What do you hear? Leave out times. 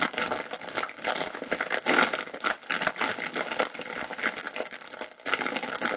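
Dry grass burning with a dense, irregular crackle and snapping.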